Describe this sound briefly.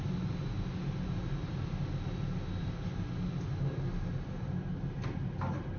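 KONE traction elevator car in service, heard from inside the cab: a steady low hum and rumble.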